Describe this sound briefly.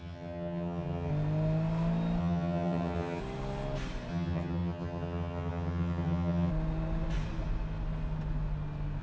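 Autozam AZ-1's turbocharged 660cc three-cylinder engine under way, steady and slowly dropping in pitch.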